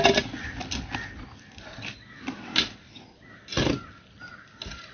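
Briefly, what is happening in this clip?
Hands scooping and rubbing a coir pith and soil mix in a plastic tub: scattered soft scrapes and a few sharper knocks.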